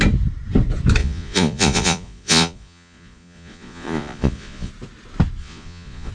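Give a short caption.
Eurocamper swivel seat adapter on a Sprinter van passenger seat pedestal being turned with someone sitting in the seat. It rubs and scrapes.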